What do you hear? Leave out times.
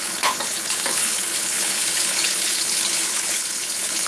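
Fish pieces sizzling as they fry in oil in a pan, with a few sharp clinks of a metal spatula against the pan as they are turned.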